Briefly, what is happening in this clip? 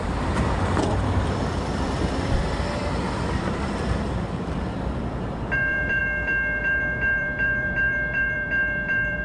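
CSX freight locomotive approaching on street-running track.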